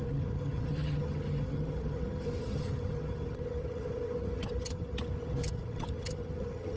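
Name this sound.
handling clicks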